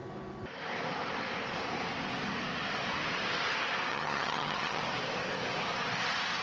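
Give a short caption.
AV-8B Harrier's Pegasus turbofan running at high power: a loud, steady jet roar.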